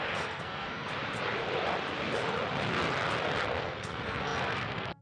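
Fighter jet taking off down a runway, its engines giving a loud, steady rushing roar. The roar cuts off suddenly about five seconds in.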